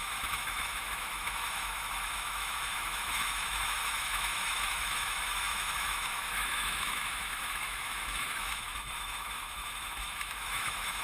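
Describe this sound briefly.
Steady rush of air past the camera during paraglider flight.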